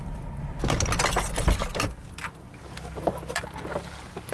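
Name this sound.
car keys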